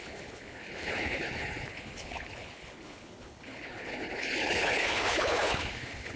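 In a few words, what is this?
waves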